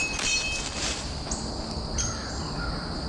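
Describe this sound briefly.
A machete chopping through brush.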